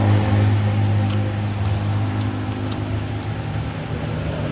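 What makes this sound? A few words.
engine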